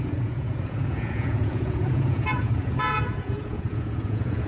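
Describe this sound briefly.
Steady low rumble of road traffic.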